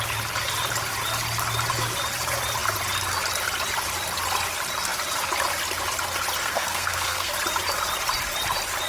mettmann, neandertal, kleiner düsselzufluss
kleiner lebhafter zufluss der düssel im naturschutzgebiet neandertal, aufnahme morgens im februar 07, direktmicrophonierung, mono erst über dem offenen wasser dann unter kleiner brücke
- soundmap nrw
project: social ambiences/ listen to the people - in & outdoor nearfield recordings